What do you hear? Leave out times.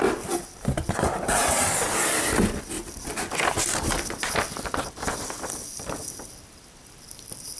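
A cardboard shipping box being opened by hand.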